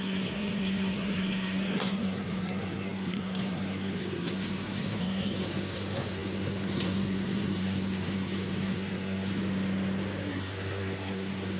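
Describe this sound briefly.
Steady low electrical hum throughout, with faint rubbing of detailing clay over the wet, lubricated paint of a car bonnet.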